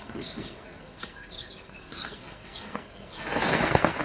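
Small birds chirping, with many short, high, falling notes over a quiet background. Near the end a brief hiss swells up and fades.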